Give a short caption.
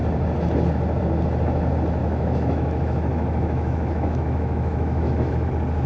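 KiHa 48 diesel railcar running along the line, heard from inside the passenger cabin: a steady low engine and running drone with a few faint ticks.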